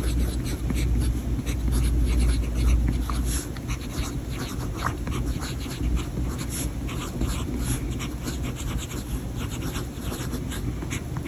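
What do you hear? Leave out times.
Kaweco Sport fountain pen's broad steel nib writing on notebook paper: a faint, steady stream of small scratches as the letters are formed.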